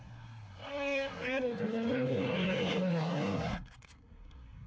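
Snowmobile engine running, then revving up and down hard. It cuts off abruptly about four seconds in.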